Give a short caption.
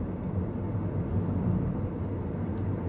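Steady low rumble of a Toyota Prius driving along a road, heard from inside the cabin.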